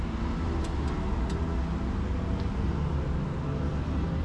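Street traffic: cars running and passing with a steady low rumble, with a few faint clicks about a second or two in.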